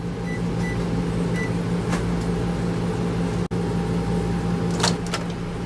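Microwave oven keypad beeping three times, short high beeps, as the oven is set to cook on high for three minutes, over a steady low hum. A few clicks come about five seconds in.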